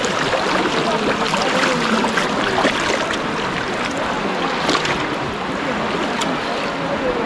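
Water sloshing and splashing as many people wade through a shallow river with nets, with faint distant voices of the crowd.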